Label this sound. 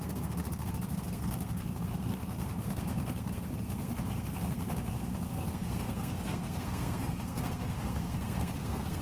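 truck engine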